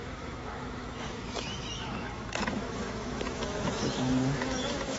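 Honeybees buzzing steadily at an open hive, one buzz briefly louder about four seconds in, with a few light knocks of wooden hive frames being handled.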